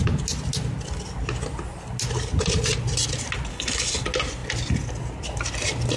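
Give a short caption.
Irregular light clicks and knocks of small objects being handled and set down on a cluttered workbench: test leads, clips and a paper cup.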